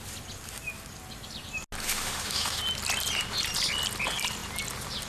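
Water pouring and trickling from a clay pot over a lizard's carcass while a hand rubs and scrubs its skin on a large leaf: wet splashing, scratching and crackling of the leaf. Short bird chirps sound in the background, and the sound drops out briefly about one and a half seconds in.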